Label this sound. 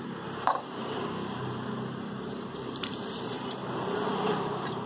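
pouring hot oil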